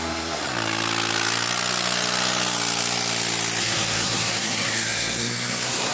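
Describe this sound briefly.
New Holland 3630 tractor's diesel engine running steadily.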